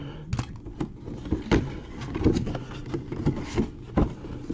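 A cardboard hobby box being opened and handled: irregular taps, scrapes and rustles as the sealed box is opened and a stiff white cardboard insert is slid out.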